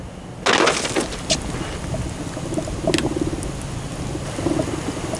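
A paperback book lands in a wood fire in a metal fire pit with a sudden loud burst about half a second in. The burning wood then crackles, with a few sharp pops.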